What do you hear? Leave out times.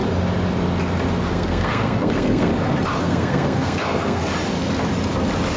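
Excavator engine running steadily under load while its hydraulic jaw crusher crunches through a precast concrete bridge segment. Concrete cracks and debris falls throughout.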